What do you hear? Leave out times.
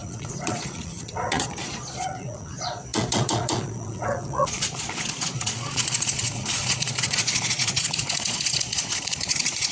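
A metal ladle stirring thick mung bean soup in a stainless-steel pot, with scattered clinks and scrapes against the pot, while chickens crow and cluck in the background. Later the soup bubbles at a boil with an even hiss.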